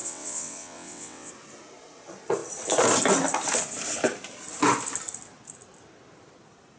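Two house cats fighting: loud bursts of scuffling and knocking as they wrestle on the floor. It is heaviest between about two and a half and six seconds in, then stops.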